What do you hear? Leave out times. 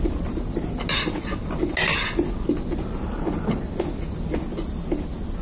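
Metal spoon and fork clinking and scraping against a plate while scooping up corn kernels.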